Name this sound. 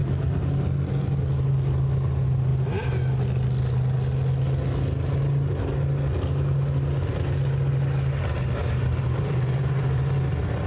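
race car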